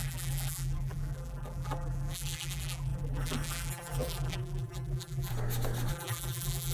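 A paintbrush loaded with acrylic gouache scrubbing across sketchbook paper in a series of broad strokes, the longest run in the second half, over a steady low hum.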